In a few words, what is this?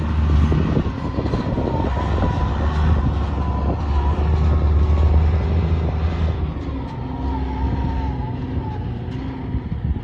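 utility vehicle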